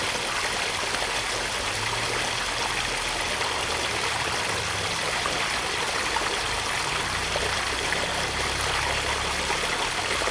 Minzu St., Yuli Township - Drainage channel
Traffic Sound, Drainage channel, Water sound
Zoom H2n MS+XY